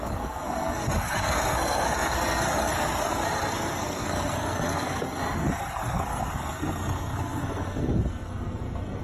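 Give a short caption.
2013 MaxxForce 13 inline-six diesel truck engine idling steadily.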